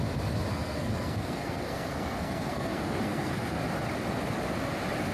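Ocean surf breaking and washing up a flat sandy beach: a steady rushing noise.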